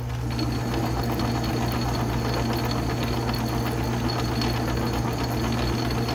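Atlas metal lathe running in back gear while a parting blade cuts into 4140 steel: a steady low hum with a faint high whine and a busy crackle of cutting that picks up about half a second in. The cut runs smoothly without chatter, the headstock's babbitt bearings having just been re-shimmed to take out the slop.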